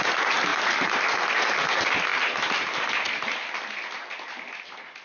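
Small studio audience applauding. The claps thin out and fade away over the second half.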